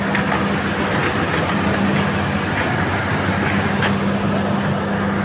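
A motor vehicle's engine running at a steady pace, a constant low hum over an even mechanical rumble, with a few faint ticks.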